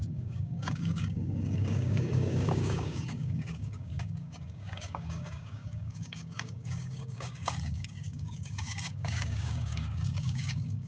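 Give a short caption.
Sheet of origami paper rustling and crinkling as it is folded and creased by hand, with many short crisp clicks and crackles.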